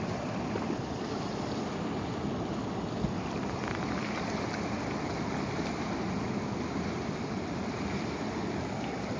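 Flowing river water at the bank, a steady even rush, with a few faint ticks.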